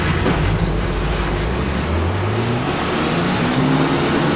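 Onboard engine of a GP3 single-seater racing car accelerating, its pitch climbing steeply about a second in and then holding high, over wind and tyre hiss.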